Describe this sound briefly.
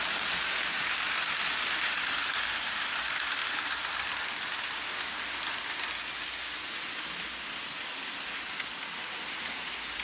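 Model trains running on the layout track: a steady whirring hiss of small motors and wheels rolling on rails, with light clicks as wheels cross rail joints.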